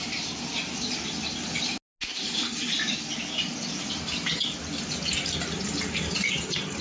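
Curry masala frying in oil in a pan: a low, steady sizzle with small crackles, cutting out briefly about one and a half seconds in.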